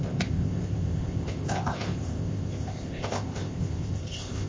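Ramen stall kitchen: a few clinks and clatters of bowls and utensils being handled, over a steady low rumble.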